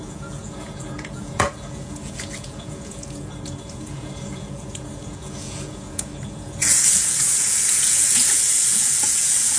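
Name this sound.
water tap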